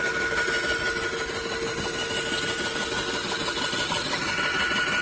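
Small motor-driven shaking sluice table running: its 35-watt motor and eccentric drive give a steady, fast mechanical chatter with a thin constant tone. Water pours steadily from the table's exit pipe and splashes into a plastic tailings tub.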